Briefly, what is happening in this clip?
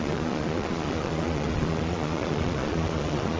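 Water pouring steadily over the rim of a reservoir's bellmouth overflow spillway and plunging down its shaft: a continuous, even rushing.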